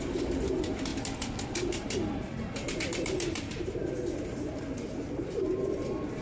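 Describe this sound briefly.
Domestic pigeons cooing, low rolling calls repeating over and over.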